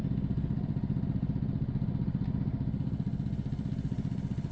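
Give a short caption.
An engine running steadily at a constant speed.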